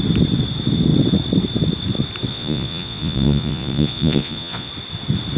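Crickets trilling steadily in one high continuous tone, over an uneven low rumble of wind on the microphone, with a few short sharp clicks.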